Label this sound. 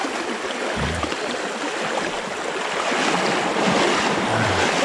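stream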